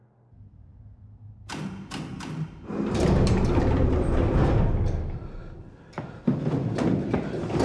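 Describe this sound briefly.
Doors of an old lift rattling and banging.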